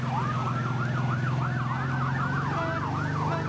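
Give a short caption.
Several sirens sounding together: a fast, repeating yelp overlapping slow wails that sweep down and up in pitch.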